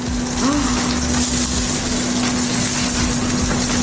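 Pork sisig sizzling on a hot cast-iron sizzling platter: a steady hiss, with a steady low hum underneath.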